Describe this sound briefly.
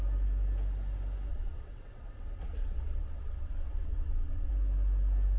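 SNCF AGC bi-mode regional multiple unit (B 82500 series) pulling slowly away along the platform: a steady low rumble.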